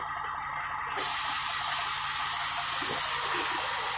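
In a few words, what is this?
air release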